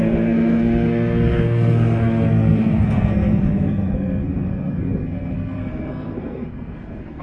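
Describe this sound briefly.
MG Metro 6R4 rally car's V6 engine revving hard and easing off as the car is driven around cones on tarmac, the pitch climbing and falling repeatedly.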